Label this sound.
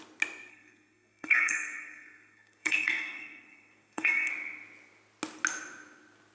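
water drops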